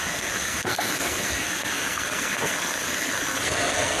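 A shallow brook running with sewage overflow water trickles steadily over rocks and debris. There are a couple of small clicks about a second in, and the flow is a little louder near the end.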